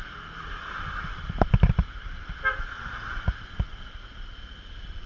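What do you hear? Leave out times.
Petrol being poured from a glass bottle through a plastic funnel into a scooter's fuel tank, a steady trickle.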